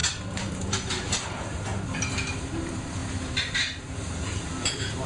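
Clatter and crackle at a charcoal yakitori grill: scattered short clinks and pops over a steady low rumble.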